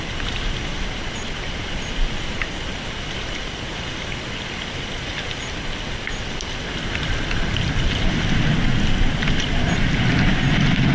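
River current rushing steadily around a wading angler, with a few faint clicks and one sharper click just before the end. A low rumble of wind on the microphone builds over the last few seconds.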